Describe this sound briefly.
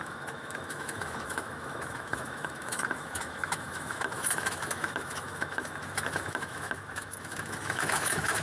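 Truck driving on a rough dirt road, heard from inside the cab: the engine runs with a steady low hum while loose parts in the cab rattle and clatter continuously over the bumps.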